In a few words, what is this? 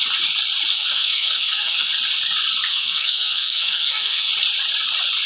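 waterfall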